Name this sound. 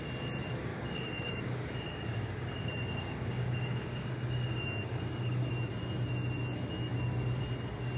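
reversing alarm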